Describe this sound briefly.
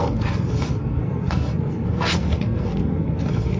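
Hard plastic mini fan being handled: a few short knocks and scuffs as it is turned in the hands, set down on a table and picked up again, over a steady low hum.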